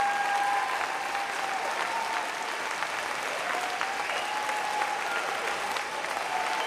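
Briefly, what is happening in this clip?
Sustained audience applause, a dense steady clapping, with a few long high calls rising over it.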